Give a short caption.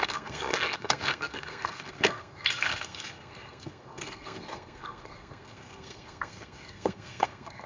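Cleaver chopping on a thick wooden chopping block: irregular, sharp knocks of the blade against the wood.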